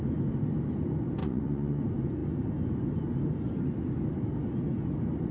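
Steady low roar inside the cabin of a Boeing 737 MAX 8: engine and airflow noise from its CFM LEAP-1B engines, with one sharp click about a second in.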